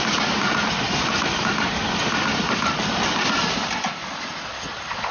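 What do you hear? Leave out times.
An express passenger train passing close by at speed.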